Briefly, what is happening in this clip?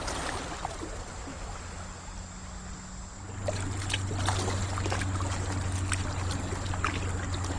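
Kayak being paddled: water trickling and dripping off the paddle blades with small splashes and clicks.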